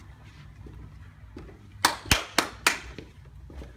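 Footsteps climbing carpeted stairs: about two seconds in, four sharp taps in quick succession over less than a second, after a quiet stretch.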